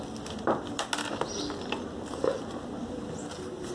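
Handling noise from a wooden-stick orchid planter: a few sharp clicks and knocks in the first half, the first the loudest, as it is shifted in gloved hands and set down on a tiled tabletop.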